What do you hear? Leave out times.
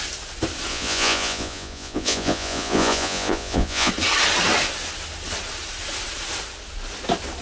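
Bubble-wrap and plastic packaging rustling and crinkling as it is pulled off a boxed toy, with a few sharp clicks.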